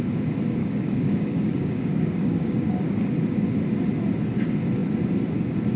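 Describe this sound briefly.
Steady cabin noise of a jet airliner on final approach: low, even engine and airflow noise with a faint steady hum.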